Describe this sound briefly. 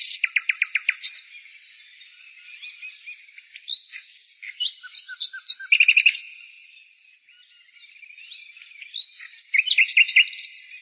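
A songbird singing.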